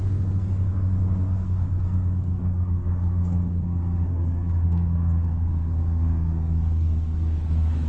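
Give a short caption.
Steady low drone of a boat engine running.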